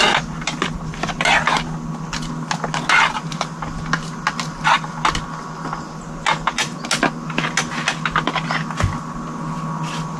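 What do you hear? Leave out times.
Cutlery clinking and scraping against plates and pots during a meal: a series of short scrapes.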